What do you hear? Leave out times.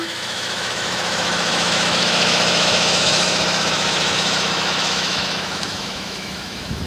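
A motor vehicle passing on the road.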